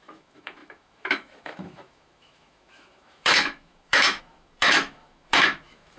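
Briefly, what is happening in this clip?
A hand hammer striking cold steel: a steel block held in a blacksmith's clamp on an anvil.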